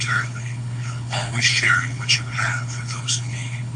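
A faint, whispered voice speaking, over a steady low hum.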